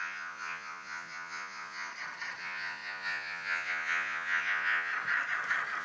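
OO gauge model train, a steam locomotive with a long rake of wagons, running along the track with a rapid, even rattle of wheels over the rail joints. It grows louder about three and a half seconds in as the wagons pass close by.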